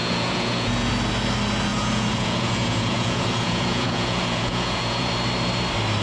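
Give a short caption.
Table saw running as a mahogany bracket is fed through it to cut a dado, with a steady motor whine.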